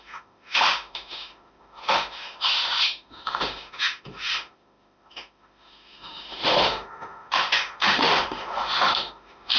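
A cardboard shipping box being opened by hand: a tool drawn along the taped lid seam and the cardboard scraping and crackling in irregular bursts, loudest about six and a half to eight and a half seconds in.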